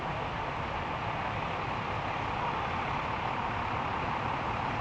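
Steady road traffic noise: a continuous hiss of passing vehicles' tyres and engines over a low rumble, with no single event standing out.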